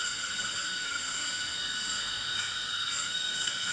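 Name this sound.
dental drill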